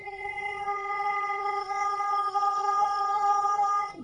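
A singing voice holding one long, steady note, growing a little louder over the first two seconds.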